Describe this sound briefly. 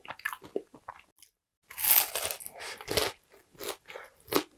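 Crisp bites and crunchy chewing of oranda, a Korean snack of small puffed grain bits bound in sticky caramel syrup.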